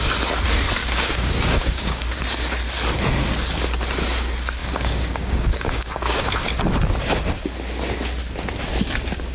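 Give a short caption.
Footsteps on dry leaf litter and brush, with rustling of vegetation as several people walk through undergrowth, the steps coming irregularly.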